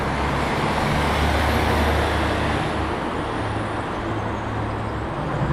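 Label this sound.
motorcycle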